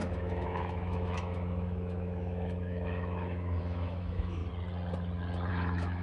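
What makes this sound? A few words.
engine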